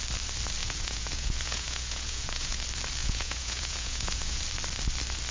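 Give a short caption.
Vinyl record surface noise: crackle and hiss over a low hum.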